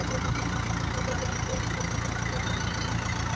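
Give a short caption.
Terex TX760B backhoe loader's diesel engine running steadily at low revs as the machine moves and turns.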